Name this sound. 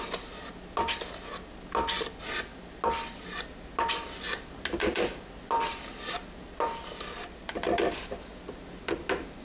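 mixing bowl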